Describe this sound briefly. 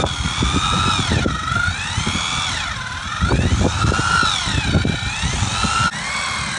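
Power drill turning a soil auger down into the ground, its motor whine rising and falling with the load, with scattered knocks.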